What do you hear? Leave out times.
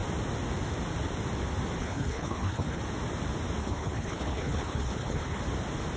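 Steady loud hiss of recording noise, even and unchanging, drowning out the voice: a fault in the audio recording.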